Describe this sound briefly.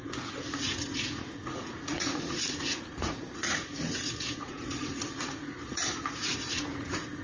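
A hand rubbing and squeezing grated coconut with shallots, garlic, green chillies and curry leaves on a steel plate, the coconut mixture being worked together by hand for a thoran. Scattered light clicks and taps of fingers against the steel plate, at irregular times.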